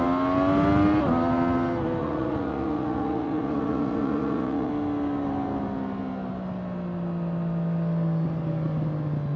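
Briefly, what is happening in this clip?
Triumph Street Triple RS 765 cc three-cylinder engine through its stock exhaust, ridden on the road.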